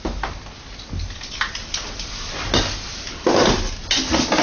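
Unboxing handling noise: plastic wrapping crinkling and rustling while packed electric-skillet parts are pulled out of the box, with several knocks and clatters of the parts. The loudest rustling comes a little past halfway and again near the end.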